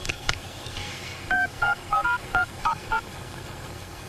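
A few faint clicks, then seven quick two-tone keypad beeps from a mobile phone as a number is dialed.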